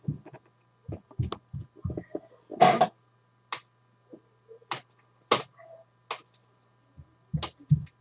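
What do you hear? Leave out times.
Scattered light clicks and taps with a few soft low knocks, from trading cards and small objects being handled on a tabletop, over a faint steady electrical hum.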